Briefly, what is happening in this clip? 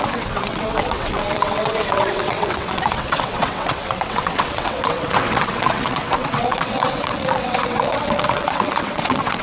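Hooves of purebred Arabian racehorses clip-clopping at a walk on a paved path, a steady run of sharp strikes, with the murmur of crowd voices behind.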